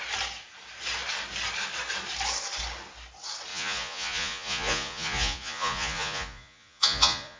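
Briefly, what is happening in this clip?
Bread flour, instant yeast and milk powder being mixed dry in a bowl: a soft, rhythmic rubbing and swishing.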